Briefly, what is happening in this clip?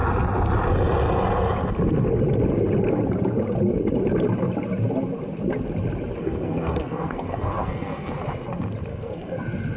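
Muffled underwater sound picked up by the camera.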